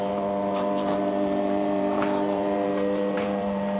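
Steady, unwavering mains electrical hum from the powered-up Maho MH-C 700 milling machine's electrics, with a few faint ticks.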